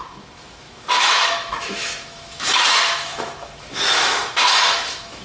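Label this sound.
breathing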